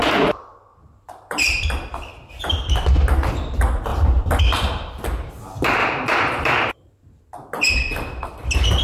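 Table tennis ball in play: quick sharp ticks of the plastic ball striking rackets and bouncing on the table, some with a brief high ping, in runs broken by two short silent pauses.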